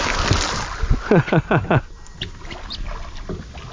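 Wind on the microphone and water slapping around a small boat at sea, with a quick run of four falling tones about a second in.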